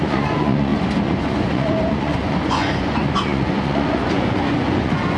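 Running noise inside a 12-series passenger coach in motion: steady wheel-on-rail rumble with a few clicks from rail joints around the middle, over the steady drone of the coach's diesel generator engine.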